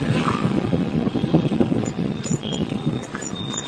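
Low, rough outdoor background rumble picked up by a phone's microphone, with a few short high-pitched tones near the end.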